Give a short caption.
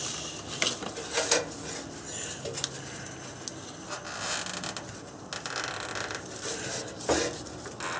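Rubber exhaust hanger insulators, slick with silicone spray, being worked by hand on a rusty exhaust pipe: irregular rubbing and scraping of rubber against metal, with scattered small knocks.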